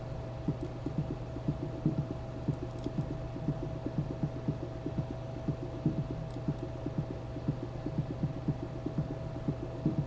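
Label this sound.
tapping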